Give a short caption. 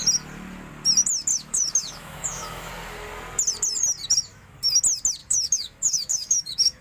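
Caged omyokan songbird twittering ('ngeriwik').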